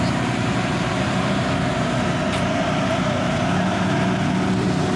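Off-road desert race car's engine idling steadily, a constant even pitch.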